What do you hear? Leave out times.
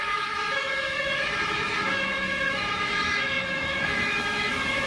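German two-tone fire-engine siren (Martinshorn) switching back and forth between two pitches.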